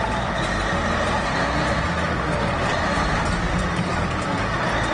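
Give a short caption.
Caterpillar D9R crawler bulldozer's V8 diesel engine running steadily under load as it pushes dirt, with clanking from its steel tracks.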